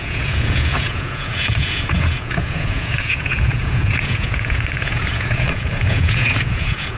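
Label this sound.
wind noise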